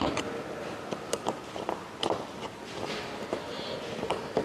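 Screwdriver driving the lid screws into a small plastic junction box: about half a dozen light, sharp clicks and taps, scattered and irregular.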